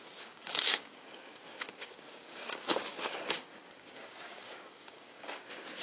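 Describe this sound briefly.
Close handling noise: fabric rustling and scraping, with a few sharp clicks and scuffs as a banana is pushed into a fabric Christmas stocking.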